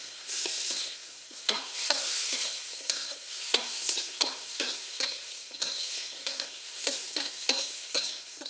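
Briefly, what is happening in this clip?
Pork cracklings and chopped chillies sizzling in a wok while a metal spatula stirs them, with repeated short scrapes and clicks of the spatula against the pan over a steady hiss.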